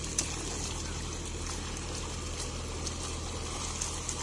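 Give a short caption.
Water trickling and splashing gently, with a few short sharp splashes or clicks.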